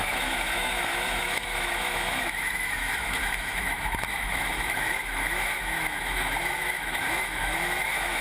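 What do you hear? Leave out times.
Dirt late model race car's V8 engine at racing speed, heard from inside the cockpit.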